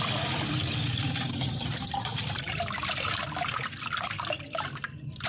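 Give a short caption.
Muddy water sloshing in a steel bowl and pouring off into a tub in splashes and dribbles, as jewellers' gold-bearing dust is washed and the clay rinsed away from the heavier gold.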